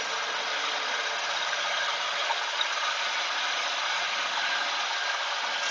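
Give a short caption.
Shopsmith running steadily with its conical sanding disc spinning, an even whirring hiss, as jointer knives held in a fixture are fed past the abrasive to sharpen them.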